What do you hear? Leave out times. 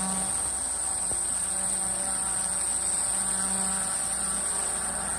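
Commercial 10-gallon-a-minute, 3,500 PSI cold-water pressure washer running at a steady speed while its high-pressure spray hisses against concrete.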